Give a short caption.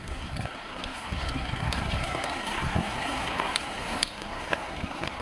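An engine running steadily, with scattered short clicks and knocks as fire hoses are laid out and coupled on the tarmac.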